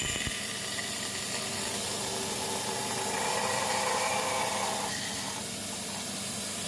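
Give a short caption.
Steady hissing noise of power-tool work on wood, changing in tone a few times.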